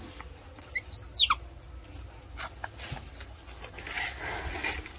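A single short, high-pitched animal squeak about a second in, rising quickly and then gliding steeply down; otherwise faint light clicks and rustling.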